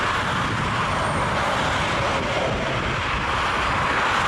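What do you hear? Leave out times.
Boeing 737 jet engines running on the runway: a steady, loud rushing roar with a low rumble beneath, swelling and easing several times.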